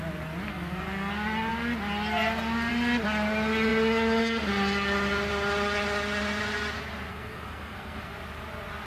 British Motorcycle Grand Prix 2002 ... 125 free practice ... one point stereo mic to minidisk ...
12 July 2002, 09:00